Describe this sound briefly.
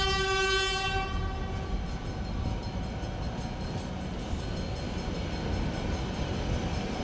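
GE diesel locomotive's air horn sounding three blasts.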